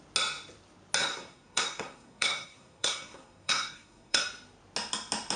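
A metal spoon knocking against a glass mixing bowl while breaking up and mashing cooked potato and carrot. Each stroke is a sharp clink with a short ring, about one and a half a second, coming quicker near the end.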